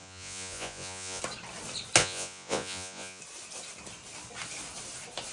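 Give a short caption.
Hands kneading and pressing oiled chapati dough on a tiled countertop: faint squishing and rubbing.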